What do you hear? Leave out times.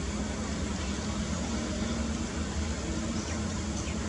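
Steady low mechanical hum, like a motor or engine running without change, over constant background noise.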